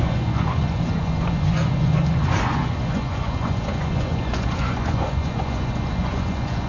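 Doberman pinscher puppies scuffling in rough play on grass: scattered soft thuds and scuffs of paws, the strongest about two seconds in, over a steady low hum.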